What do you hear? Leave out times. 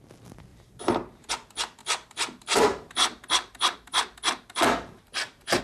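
Milwaukee cordless driver running screws into a refrigerator's plastic ice chute plate.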